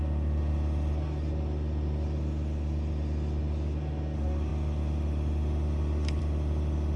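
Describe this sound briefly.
Excavator's diesel engine running steadily as the machine works.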